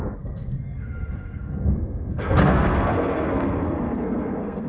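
Thunder during a severe night storm: a low rumble, then a sudden loud crack about two and a half seconds in that rolls away slowly.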